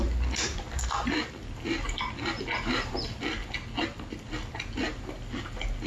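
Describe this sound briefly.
Close-up chewing of Very Berry Cheerios in milk: quiet, steady crunching made of many small crisp clicks.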